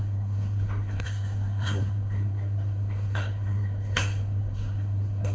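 Scattered metallic clicks and clinks as a toothed saw blade and guard parts of an Eibenstock ETC 125 E1 cutter are handled and fitted, the sharpest knock about three and a half seconds in, over a steady low hum.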